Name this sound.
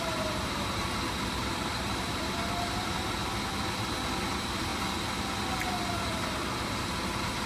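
siren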